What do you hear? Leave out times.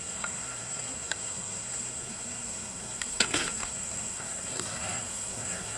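Insects droning steadily at a high pitch.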